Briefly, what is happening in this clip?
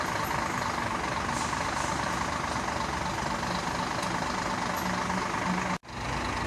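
Scania 124C 420 truck's straight-six diesel running steadily while its loader crane works, the sound dropping out abruptly several times.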